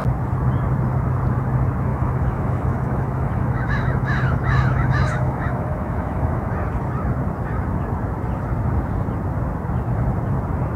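American crows cawing: a quick series of about five caws about three and a half seconds in, over a steady low hum.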